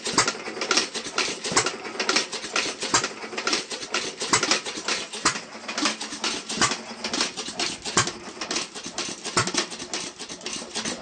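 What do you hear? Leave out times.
Associated 1.75 hp air-cooled hit-and-miss engine running: a rapid, continuous clatter of clicks.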